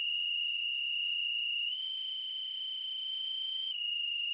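A loud, high whistle held on one note, stepping up a little about two seconds in and back down about four seconds in.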